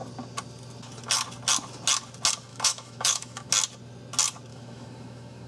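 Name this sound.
ratcheting wrench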